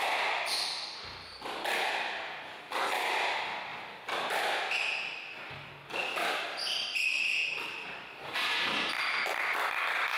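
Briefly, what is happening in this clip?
A squash rally.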